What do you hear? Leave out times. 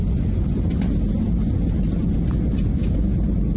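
Airliner cabin noise during the landing roll on the runway: a steady low rumble of engines and wheels, heard from inside the cabin.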